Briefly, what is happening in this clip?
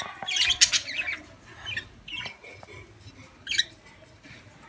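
Pet budgerigars chirping and squawking in several short, loud bursts, with quieter chirps in between.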